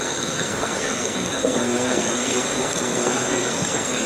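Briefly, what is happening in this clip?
Steady high-pitched drone of forest insects, two continuous tones, one high and one higher, over faint background hiss.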